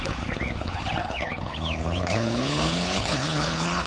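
Mitsubishi Lancer Evolution X rally car's engine revving hard as the car drives past on tarmac. The pitch climbs steadily a little after one and a half seconds in, dips briefly near the middle, then holds. A few brief high chirps come in the first half.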